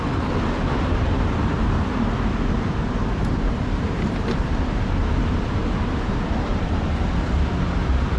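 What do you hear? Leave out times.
Steady city traffic noise with a continuous low rumble.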